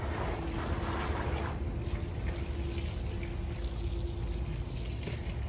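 Garden hose spraying water onto fabric, soaking a cycling jersey and a cotton T-shirt; the spray cuts off about one and a half seconds in, leaving quieter water sounds.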